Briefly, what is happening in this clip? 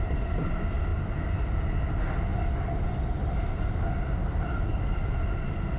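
E233-series Chuo Line Rapid electric train running, heard from inside the front car: a steady rumble of wheels on rails with a level, even whine from the running gear.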